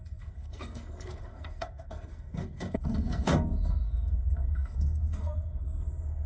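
Handling noise from wiring being fed and routed under a car's dashboard: scattered clicks and rustles, one sharp knock just before three and a half seconds in, then a low steady rumble.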